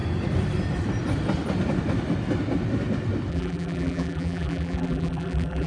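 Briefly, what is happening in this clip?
Double-stack container well cars of a Canadian Pacific intermodal freight train rolling past, a steady rumble of steel wheels on the rails.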